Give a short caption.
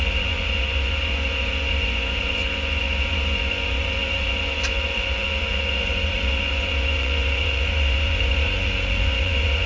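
Steady flight-deck noise of an Airbus A319 climbing after takeoff: a deep rumble of airflow and engines with several steady hums and a higher whine above it.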